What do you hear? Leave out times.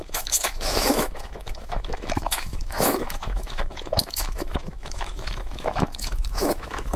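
Wide flat noodles in chili sauce being slurped and chewed.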